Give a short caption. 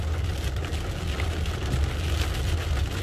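Car cabin sound while driving through a heavy rain shower: a steady low engine and road rumble with the hiss of tyres on a wet road and rain on the car.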